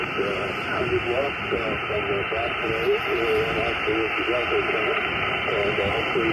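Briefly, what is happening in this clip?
A weak single-sideband voice from a distant ham station, a 5x3 signal, coming through the Xiegu G90 HF transceiver's speaker on the 20-metre band. It is half-buried in a steady hiss of band noise.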